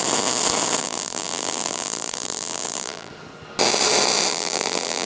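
MIG welding arc crackling steadily as a bead is laid on steel. It stops for under a second about three seconds in, then starts again.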